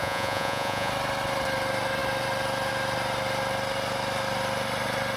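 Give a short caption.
Engine of a Pasquali XB40 two-wheeled tractor running steadily at one even pitch while it drives a rotary plough through the soil.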